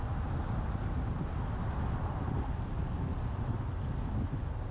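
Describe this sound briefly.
Steady road and traffic noise of a car driving in city traffic, with a constant low rumble.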